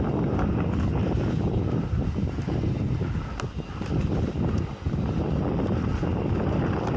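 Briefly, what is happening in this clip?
Mountain bike riding along a leaf-covered dirt trail.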